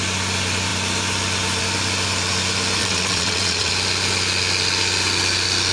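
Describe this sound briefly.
Diesel engine of a heavy three-axle cargo truck running steadily under load as it climbs toward the listener. It grows gradually louder.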